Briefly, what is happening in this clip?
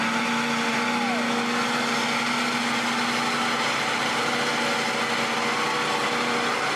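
Lifted mud trucks' engines held at high revs in a truck tug of war, a loud steady drone whose pitch dips now and then as the drivers ease and reapply throttle, with the tractor tires spinning.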